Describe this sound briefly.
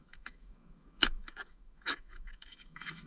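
Can opener of a Gerber Suspension NXT multi-tool cutting around the lid of a sardine tin whose pull tab broke off. It makes repeated short metal scrapes and clicks.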